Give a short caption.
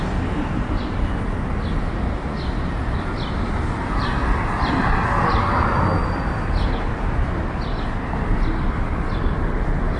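City street traffic.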